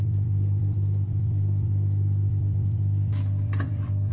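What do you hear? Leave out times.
A steady low machine hum throughout, like a motor running.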